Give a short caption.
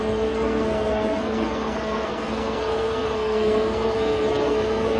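Concrete conveyor truck running while it feeds concrete down its boom and chute: a steady mechanical drone with a wavering high whine over it.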